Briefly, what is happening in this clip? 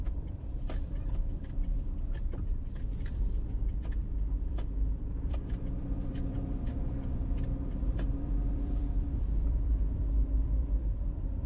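Car driving along a road, its engine and tyre rumble low and steady as heard from a car-mounted camera.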